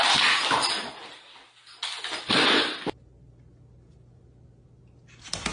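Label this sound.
bleep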